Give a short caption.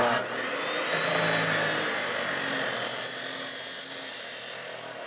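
Makita abrasive cut-off saw running and cutting steel square tubing in several loud cuts, its motor spinning down after a cut. Later comes a quieter stretch with short crackling tack welds.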